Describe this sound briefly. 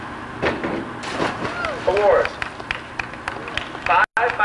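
Indistinct voices talking over a steady background hiss.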